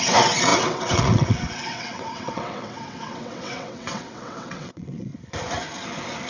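Micro RC rock crawler's small electric motor and gears running with a faint high whine as it climbs a slatted wooden ramp, its tires scraping and bumping over the wooden edges.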